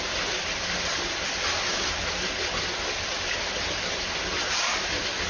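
Heavy rain falling as a steady, even hiss, with a short louder swish of noise about four and a half seconds in.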